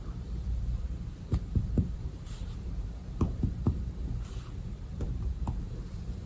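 Indirect percussion of the chest: fingertips tapping on the middle finger of the other hand laid flat over the ribs, about seven soft, dull taps in groups of two and three. The taps sound out the upper border of the liver.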